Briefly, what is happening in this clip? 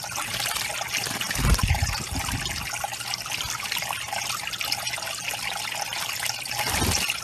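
Steady trickle of water running over the rocks of a small garden pond, broken by a few brief splashes of small birds bathing.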